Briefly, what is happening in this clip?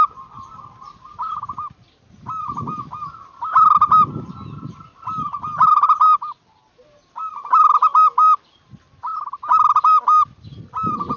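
Zebra dove (perkutut) cooing.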